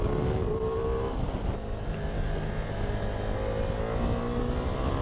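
Ducati Multistrada V4 Pikes Peak's V4 engine pulling hard under acceleration, its pitch climbing steadily. About a second and a half in the pitch drops as it shifts up, then it climbs again, all over heavy wind rush at road speed.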